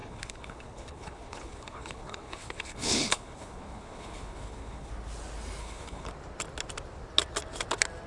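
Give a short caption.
Hands loading a roll of 120 film into a Mamiya RB67 film back: a series of sharp clicks and snaps of the back's parts, with the foil film wrapper crinkling.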